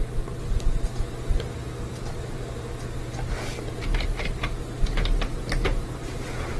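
Computer keyboard keys tapped in a quick run of clicks from about three and a half seconds in, as numbers are typed, over a steady low hum.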